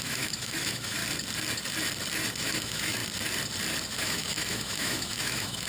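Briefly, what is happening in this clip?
Small dirt-track race car's engine running while the car drives slowly, heard from an onboard camera mounted in the car.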